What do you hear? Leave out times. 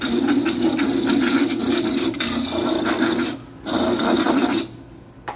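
Electric coconut grater shredding coconut meat pressed against its spinning serrated head: a steady, loud rasping scrape over a hum.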